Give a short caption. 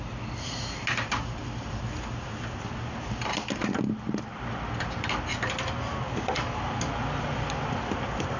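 Scattered clicks and knocks from hands and a screwdriver working on the lower corner of a sliding patio screen door in its track, adjusting the wheel tension screw, over a steady low hum.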